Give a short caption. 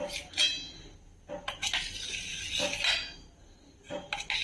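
Steel knife scraping against the inside of a stainless steel pot as it cuts through set colostrum pudding, in four bouts with a few sharp metallic clinks.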